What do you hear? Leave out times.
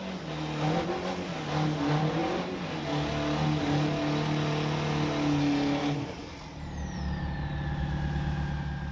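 Pickup truck engine revving hard through a tyre burnout, the spinning rear tyre adding a rough hiss.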